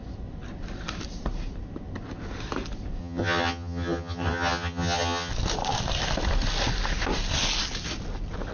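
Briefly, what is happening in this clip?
A sports card pack's wrapper is torn open and crinkled by hand, with scattered clicks and taps as the cards are handled.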